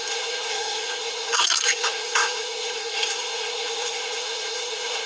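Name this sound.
kitchen handling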